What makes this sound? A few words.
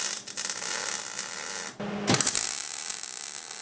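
welder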